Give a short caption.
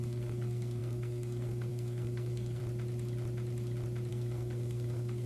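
Steady low hum with a fainter, higher steady tone above it, and a faint rapid ticking texture underneath.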